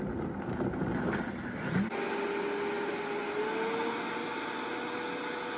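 Vitamix blender blending frozen pineapple chunks, pineapple juice and ice cream into a thick frozen mix. It churns roughly at first, then about two seconds in the motor rises to a steady high whine that climbs a little in pitch.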